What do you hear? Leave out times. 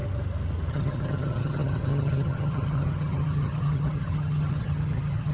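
2004 Yamaha SX Viper S's 700 cc three-cylinder two-stroke engine idling steadily through an aftermarket Bender pipe, still cold just after a cold start.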